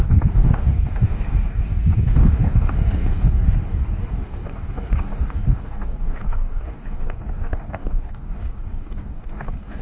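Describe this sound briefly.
Mountain bikes rolling along a dirt singletrack trail: tyre rumble with the chain and frame clattering over bumps and roots, and wind buffeting the microphone.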